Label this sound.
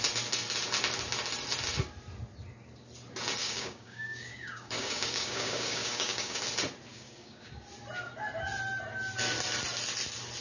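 arc welder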